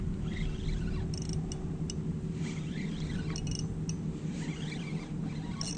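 Fishing reel and rod being worked, with faint squeaks and a few light clicks over a steady low rumble.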